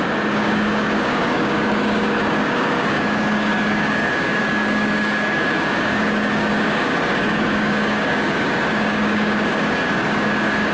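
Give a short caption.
Caterpillar 3512 V12 diesel generator set running steadily at 1800 rpm under load-bank load, with a steady high whine over the engine noise.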